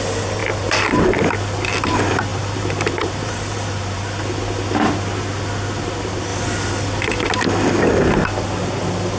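Scattered small knocks and rustles of handling, some in short clusters and some single clicks, over a steady low hum.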